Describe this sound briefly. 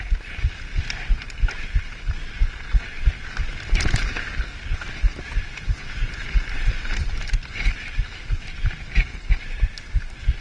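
Mountain bike ridden fast down a rough dirt trail: a constant run of low bumps and rattles as the bike jolts over rocks and ruts, with tyre and wind noise. There are a few sharper knocks.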